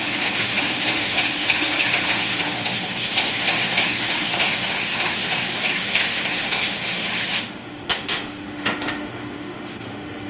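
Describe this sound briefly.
Duck wings being cooked and handled in metal cookware: a dense, fine crackle with clinks of metal.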